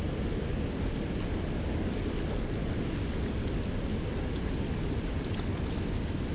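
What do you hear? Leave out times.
Steady low roar of a waterfall and the fast, churning river below it, unbroken throughout.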